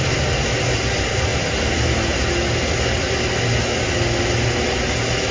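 Steady low hum with an even hiss above it, unchanging throughout, with no distinct events.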